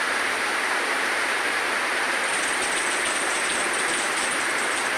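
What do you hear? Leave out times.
Heavy tropical downpour: a steady, dense hiss of rain pouring onto wet pavement and parked cars.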